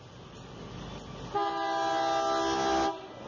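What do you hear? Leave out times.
Train horn blasts and passing-train noise laid over the opening titles.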